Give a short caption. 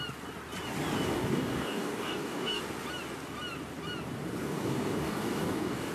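Gentle surf breaking on a sandy beach.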